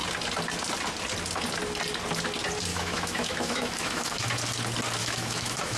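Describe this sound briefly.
Rain falling steadily, a fine crackling patter of drops.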